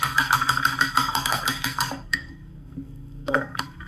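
Paintbrush swirled in a glass water jar, clinking rapidly against the glass for about two seconds, then a few more clinks near the end: the brush being rinsed between colours.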